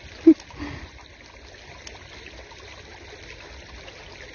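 Shallow ditch water trickling steadily over rocks, with a short voice sound about half a second in.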